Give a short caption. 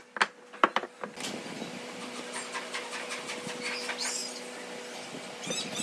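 Repeated runs of rapid sharp knocks on wood, with pauses between them, as glued wooden joints are knocked together.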